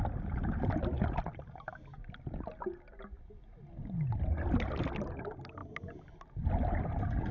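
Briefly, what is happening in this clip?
Scuba diver breathing through a regulator, heard underwater.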